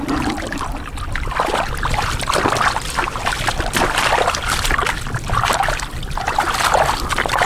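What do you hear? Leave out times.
Hands sloshing and splashing in shallow muddy water, groping through the mud with many small irregular splashes and trickles.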